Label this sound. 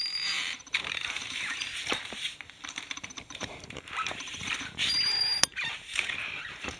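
metal detector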